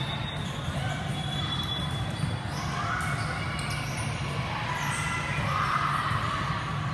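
Echoing sports-hall din of volleyballs being struck and bouncing on several courts, over a steady low hum and the chatter of players and spectators.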